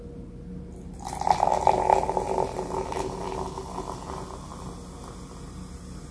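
Soda poured from a can into a glass, starting about a second in: a splashing, fizzing pour that is loudest at first and then slowly eases off as the glass fills.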